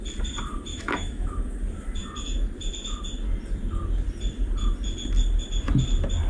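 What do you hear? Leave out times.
Insect chirping repeats in the background over a low hum.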